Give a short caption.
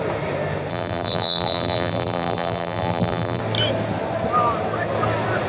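Wrestling-arena ambience: a steady babble of distant voices and shouts, with scattered short, high squeaks of wrestling shoes on the mat.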